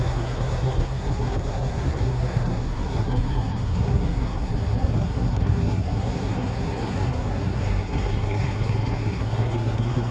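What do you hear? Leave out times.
Syma X8-C quadcopter's motors and propellers whirring steadily in flight, picked up close by the 808 keychain camera mounted on the drone, with several held tones over a hiss.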